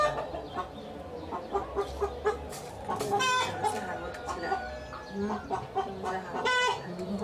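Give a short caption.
Chickens clucking.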